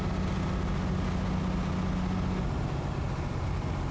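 Semi truck's diesel engine droning, with road and wind noise, heard inside the cab at highway speed. The engine's hum drops a step in pitch about two-thirds of the way through.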